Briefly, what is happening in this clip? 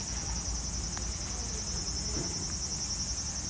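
Steady high-pitched buzzing of insects.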